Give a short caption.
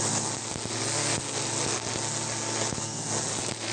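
Backpack TB43 two-stroke brush cutter running at cutting speed, its trimmer head whipping 2.4 mm nylon line through grass with a steady hiss.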